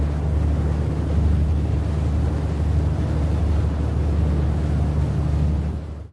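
A fishing boat's engine running at a steady low hum, with wind buffeting the microphone and water rushing past the hull; it cuts off abruptly near the end.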